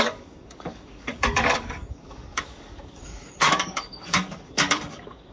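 Wooden roost box and tools being handled on an aluminium stepladder: a string of irregular knocks and clicks, several close together a little after halfway.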